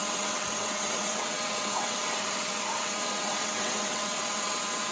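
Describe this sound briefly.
Electric blower running steadily, a constant motor whine over a loud rush of air from its nozzle.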